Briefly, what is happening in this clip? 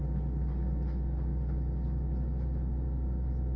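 Steady low cabin drone of an Airbus A321-200 on the ground, with several steady hum tones.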